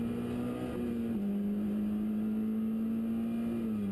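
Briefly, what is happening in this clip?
Peugeot 205 Rallye Group A car's four-cylinder engine, heard from inside the cabin, driven hard. The revs climb steadily in each gear and drop back slightly at quick upshifts.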